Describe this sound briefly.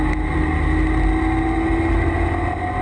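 Inside the cabin of a C5 Corvette Z06 at track speed: its LS6 V8 revs climb and drop again and again as it pulls through the gears and lifts for corners. A steady high whine runs underneath, which the owner puts down to the noisy transmission and differential coolers.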